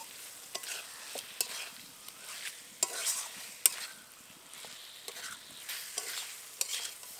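A spatula stirring and turning chicken pieces in spice paste in a metal kadai, scraping and knocking irregularly against the pan over the sizzle of the frying masala.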